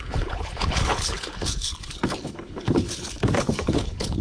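Water sloshing and splashing against a sea kayak, with wind rumbling on the microphone. Sharp knocks and rattles of handling on the kayak come in several times, most about two to four seconds in.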